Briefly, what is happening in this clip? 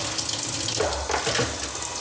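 Kitchen tap running into a stainless steel sink, with splashing and scrubbing as a cap is rinsed and brushed under the stream.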